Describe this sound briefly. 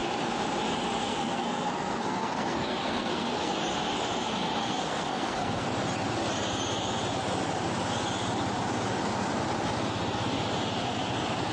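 Go-karts lapping an indoor track: a loud, continuous motor noise whose pitch keeps rising and falling as they speed up and slow for the corners, heard inside a low concrete hall.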